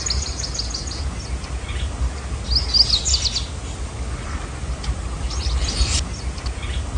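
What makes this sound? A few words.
birds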